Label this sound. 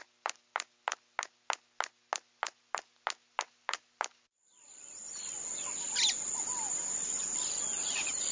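birds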